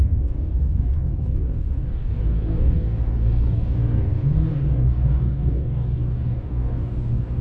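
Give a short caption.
Peugeot Boxer camper van driving, heard from inside the cab: steady low engine and road noise.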